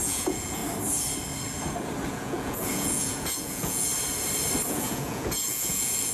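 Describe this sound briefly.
Southeastern Class 395 high-speed electric multiple unit running slowly along a curved platform, with a rolling rumble and a steady high-pitched squeal from its wheels.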